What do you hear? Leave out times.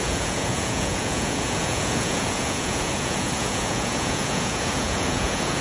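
A waterfall rushing down over rock ledges in a steady, full rush of white water.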